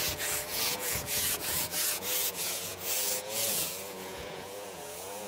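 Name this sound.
fishing pole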